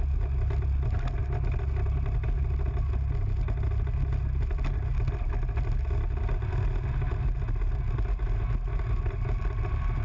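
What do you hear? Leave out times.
ATV engine running steadily at riding speed, with a heavy low rumble.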